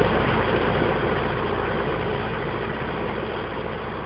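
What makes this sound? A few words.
floodwater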